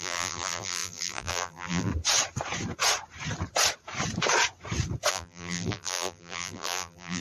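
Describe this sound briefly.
Hands squeezing and raking through a pile of dry, crumbly baking soda, giving a dense, irregular run of soft crunches and crackles with a few sharper snaps as lumps break.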